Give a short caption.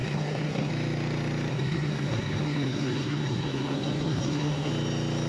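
TimberThunder portable band sawmill running steadily, its engine under load as the band blade cuts lengthwise through a spruce log.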